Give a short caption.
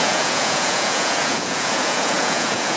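Ocean surf breaking and foaming over a rocky, kelp-covered shore.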